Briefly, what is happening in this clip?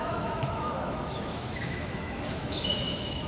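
Sounds of a basketball game on a hard court: the ball bouncing, with players' and onlookers' voices calling out and chatting at intervals.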